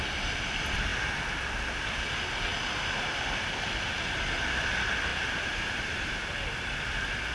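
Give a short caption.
Steady background noise of city road traffic, an even hum with no distinct events.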